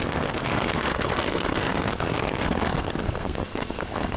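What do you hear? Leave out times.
Wind rushing and buffeting over a helmet-mounted camera's microphone on a moving BMW R1200RT motorcycle, with the bike's boxer-twin engine running underneath.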